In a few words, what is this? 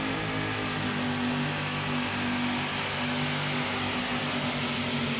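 tractor engine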